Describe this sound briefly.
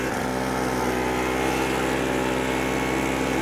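AS-Motor AS63 high-grass mower's engine running at high speed while cutting dense weeds.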